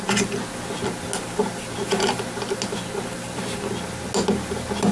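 Small metal clicks and taps as a trigger pin is worked through the trigger and the stainless frame of a Ruger Mark IV pistol, with two sharper clicks near the end, over a faint steady hum.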